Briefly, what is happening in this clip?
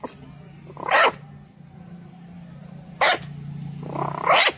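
Young puppy yapping.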